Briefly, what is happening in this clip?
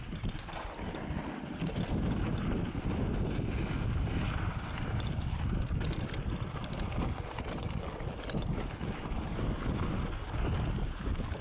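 Wind buffeting the microphone during a fast mountain-bike descent, with tyres rolling over a dirt trail and the bike rattling over bumps in frequent short clicks.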